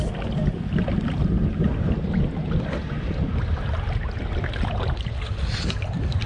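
Wind buffeting the microphone in a steady low rumble, over water lapping and slapping against a kayak's hull in choppy shallows.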